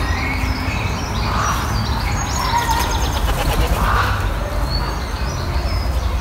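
Small birds chirping and twittering on and off over a low, steady rumble of outdoor background noise.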